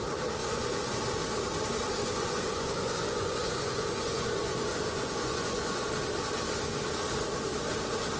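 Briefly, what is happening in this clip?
Steam locomotive hissing steam.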